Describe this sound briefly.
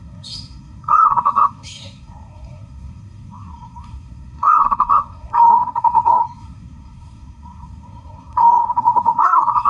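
Zebra doves (local perkutut) cooing.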